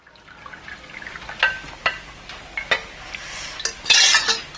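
Tea poured from a steel saucepan through a metal tea strainer into a china cup, with light clinks of metal on china. A louder metal clatter about four seconds in, as the pan goes back onto the gas stove.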